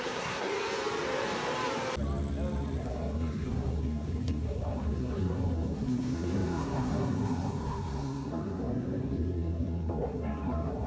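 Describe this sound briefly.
A pack of micro sprint cars racing on a dirt oval, their engine notes wavering up and down as they lap.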